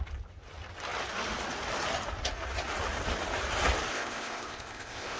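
A large silver plastic tarp rustling and crinkling as it is dragged and spread over a camper, starting loudly about half a second in. Wind rumbles on the microphone.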